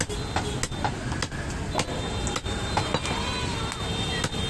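Sharp, irregular knocks of butchers' cleavers chopping goat meat on wooden chopping blocks, about a dozen strokes, over a steady low background rumble.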